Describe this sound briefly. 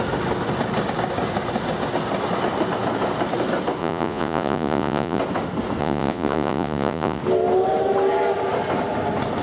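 Double-headed steam train, a JNR Class C56 and a C57 steam locomotive, running past with its coaches.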